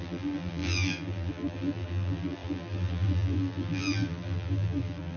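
Rose-ringed (ringneck) parakeet giving two short, harsh squawks about three seconds apart, over a steady low hum.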